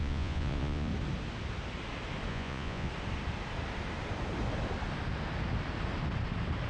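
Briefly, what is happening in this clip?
Wind buffeting the microphone: a loud, steady low rumble that swells and eases with the gusts.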